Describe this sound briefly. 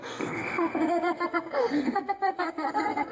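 A young child's voice.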